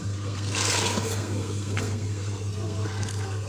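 A spoon stirring thick mutton and bottle gourd curry in a clay handi: faint wet stirring and scraping, over a steady low hum.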